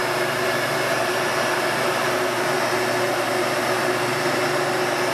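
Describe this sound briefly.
Hair dryer blowing hot air, running steadily with an even rush of air and a constant motor whine.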